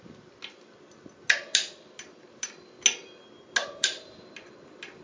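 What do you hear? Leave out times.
Sharp metallic clicks from a hand driver working the bolts of a Shimano Ice-Tech disc brake rotor as they are tightened to torque, several coming in quick pairs with softer ticks between.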